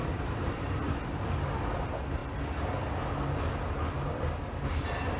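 Coal hopper cars of a CSX freight train rolling past, a steady heavy rumble of wheels on rail, with a brief high squeal near the end.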